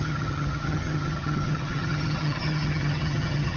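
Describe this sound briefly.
Motorcycle engine running at low speed.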